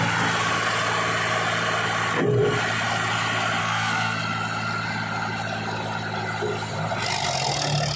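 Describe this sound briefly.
Sonalika DI 35 RX tractor's diesel engine working under load as it pulls a trolley heaped with soil, its pitch rising and falling several times with the throttle and holding steady in between.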